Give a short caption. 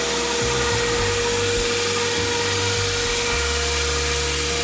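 A 14-inch Delta bandsaw with a 3-teeth-per-inch blade resawing an oak board, played back sped up: a steady high whine with a rushing cutting noise.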